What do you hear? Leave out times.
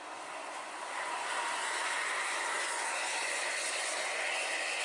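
Coach bus driving past on the highway, its engine and tyre noise a steady hiss.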